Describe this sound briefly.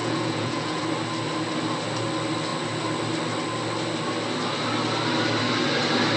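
Boxford AUD lathe headstock running under a variable frequency drive, a steady whirr of gears, belts and spindle.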